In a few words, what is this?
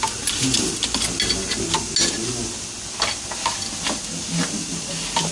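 parrot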